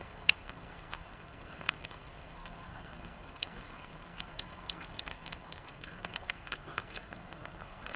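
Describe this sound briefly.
Close-up eating sounds of roast chicken being bitten and chewed by hand, heard as many short, sharp smacking clicks.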